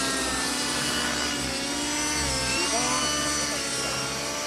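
ALIGN T-REX 700 Nitro radio-controlled helicopter in flight: its two-stroke nitro glow engine and rotor head running at a steady high buzz. The engine note dips and shifts a little past the middle as the helicopter manoeuvres.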